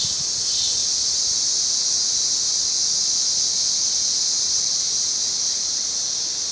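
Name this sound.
insects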